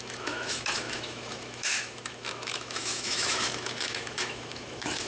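Plastic slot car track sections being handled and clipped together: scattered clicks and scraping, with one sharper click about one and a half seconds in.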